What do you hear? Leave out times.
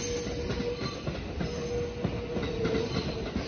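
JR West 207 series seven-car electric train rolling slowly past on the yard tracks: steady wheel and running rumble under a steady hum, with short high-pitched wheel squeals coming and going.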